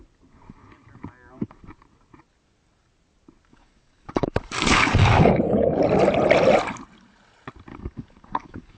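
A scuba diver jumping off a boat into a lake: a loud splash about four seconds in, then rushing, bubbling water over the submerged microphone for about two and a half seconds before it dies away.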